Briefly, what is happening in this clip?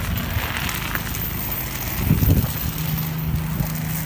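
Steel chain dragging over asphalt behind a dog's weight-pull harness, rattling and scraping continuously as the dog pulls it along as a resistance load.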